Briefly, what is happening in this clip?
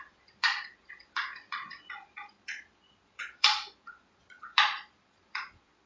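Spoon clinking and scraping against a bowl while stirring biscuit-powder-and-milk batter: light, irregular clicks and taps with short gaps between them.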